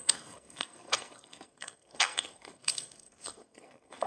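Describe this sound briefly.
Close-miked eating: a person biting and chewing crisp fried chicken, with many sharp, irregular crunches.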